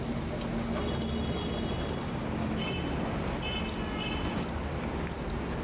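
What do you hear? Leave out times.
Steady busy street noise with a low hum, and scattered light clicks of metal tongs and a spatula against a flat cooking griddle.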